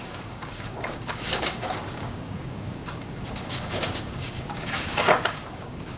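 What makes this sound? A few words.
book page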